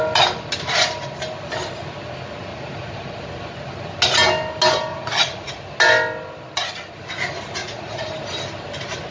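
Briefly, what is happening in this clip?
Spatula scraping and knocking against a stainless steel wok in four short bursts, the metal ringing briefly after the knocks, over a steady low background hum.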